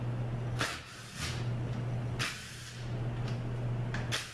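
Three sharp, short clicks about a second and a half apart, from a hand tool working on the valve body of an A4LD automatic transmission, over a steady low hum.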